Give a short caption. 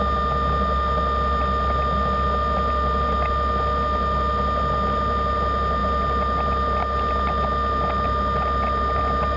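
Diver propulsion vehicle (underwater scooter) motor running steadily underwater.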